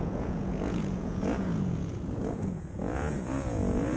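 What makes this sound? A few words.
dirt bike engine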